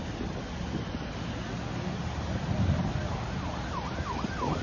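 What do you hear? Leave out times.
A semi-truck ploughs through deep floodwater with a steady rush of water and engine rumble, and wind buffets the microphone.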